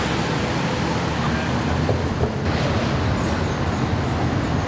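Steady highway traffic noise, cars driving past on the parkway with a deep rumble.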